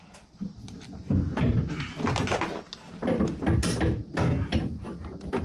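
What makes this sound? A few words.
cordless drill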